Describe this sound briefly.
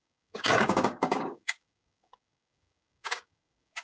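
Irregular plastic clicks, knocks and short scrapes from handling the black plastic three-disc carousel tray of a CD changer and working on it with a screwdriver.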